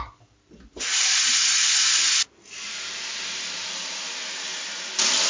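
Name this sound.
water tap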